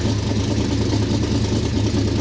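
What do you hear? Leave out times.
Cobra's engine idling steadily on its newly installed Holley Sniper throttle-body fuel injection, with the idle air-fuel target just leaned out to 14.75.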